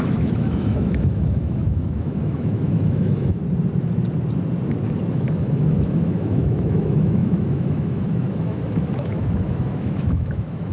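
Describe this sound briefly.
Wind buffeting a camcorder microphone: a steady low rumble.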